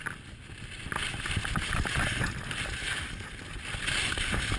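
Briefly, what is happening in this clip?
Skis carving and scraping on packed groomed snow, a swishing hiss that swells and fades with each turn. A few heavy thumps stand out.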